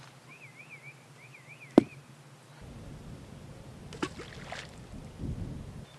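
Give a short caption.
Golf club striking a ball.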